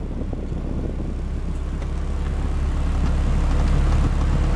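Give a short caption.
Climate-control blower of a 2009 Mercedes-Benz SLK350 running on a high fan setting, air rushing out of the dash vent and buffeting the microphone with a deep rumble and a faint motor hum.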